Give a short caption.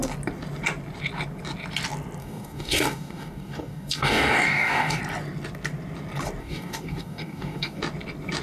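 Close-miked eating: soft chewing and small mouth clicks.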